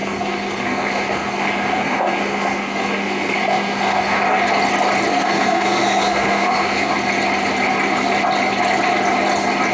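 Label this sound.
washing machine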